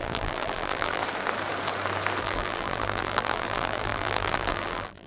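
Steady rain falling on foliage: an even hiss with scattered drop ticks, cutting off abruptly about five seconds in.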